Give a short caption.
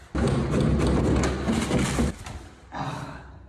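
Commercial flushometer toilet flushing: a loud rush of water swirling down the bowl, coming in several surges with short breaks between them.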